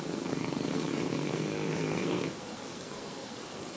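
A sleeping flat-faced dog snoring: one soft, long snore that cuts off abruptly about two and a half seconds in.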